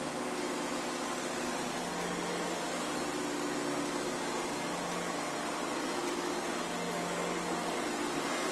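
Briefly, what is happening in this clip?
Hoover Convertible upright vacuum cleaner running over carpet, its motor and beater bar making a steady drone.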